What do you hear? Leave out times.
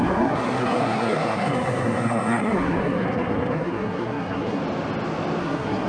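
A convoy of heavy trucks hauling construction machinery passes close by on a highway: a loud, steady rush of engines and tyres.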